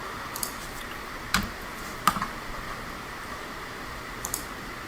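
A few isolated clicks at a computer, about four in all, the two loudest about a second and a half and two and a half seconds in, over a low room hum.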